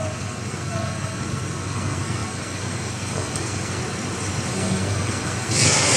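Steady low running noise of a tractor's diesel engine idling. A loud hiss starts near the end.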